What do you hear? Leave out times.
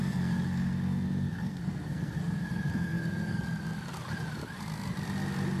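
1988 BMW K75 three-cylinder motorcycle engine running at speed, heard from on board over a steady rush of wind.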